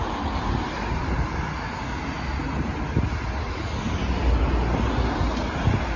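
Road traffic on a city street, heard while riding a bicycle, with a steady rush of passing cars. Wind buffets the phone's microphone underneath, giving a low, fluctuating rumble.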